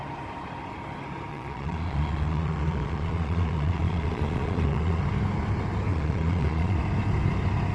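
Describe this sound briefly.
Semi-truck diesel engines running with a steady low rumble.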